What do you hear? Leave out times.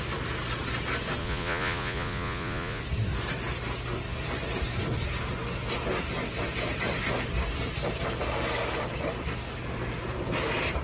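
Pet grooming high-velocity dryer blowing air through its flat nozzle onto a wet dog's coat: a steady hissing rush over a low motor hum, its loudness wavering as the nozzle moves over the fur.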